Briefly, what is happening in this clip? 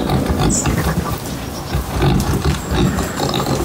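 Sheep shuffling about in straw, with a few short dull knocks and scuffles from the rams, faint overall.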